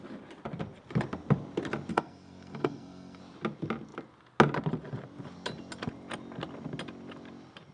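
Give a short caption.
Irregular knocks, clicks and clatter of plastic bathtub drain and overflow pipe fittings being handled and fitted together.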